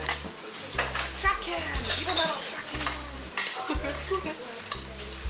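Hagfish sizzling in foil over a portable gas burner, with chopsticks and tableware clicking and clattering against the foil and dishes.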